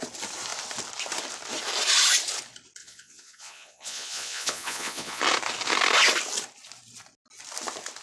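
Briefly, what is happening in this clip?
A mailing envelope being torn open by hand, and the plastic wrapping of its contents crinkling as they are pulled out, in irregular bursts of tearing and rustling.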